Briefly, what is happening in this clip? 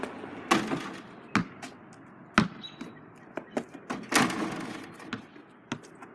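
Basketball bouncing on an asphalt driveway: many sharp bounces at irregular intervals, spread through the whole stretch.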